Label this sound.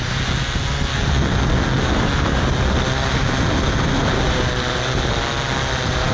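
drone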